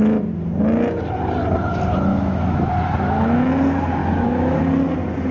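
Car engine revving up and down again and again while the car drifts, with tyres squealing and skidding on asphalt.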